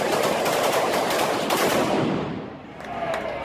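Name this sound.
firecrackers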